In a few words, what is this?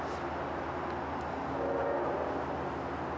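train horn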